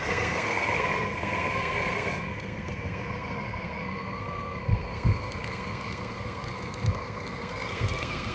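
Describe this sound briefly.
Electric motors and gearboxes of a 1/14 scale RC Cat excavator whining as the boom, arm and bucket move and the upper body swings, the pitch gliding up and down with each movement.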